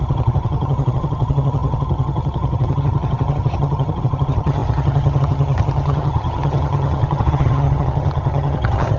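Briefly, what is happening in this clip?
Royal Enfield Himalayan's single-cylinder engine running under way, a steady, fast-pulsing exhaust note.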